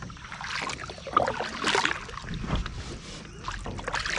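Double-bladed kayak paddle stroking through calm lake water, the blades dipping and splashing in turn, roughly every half second.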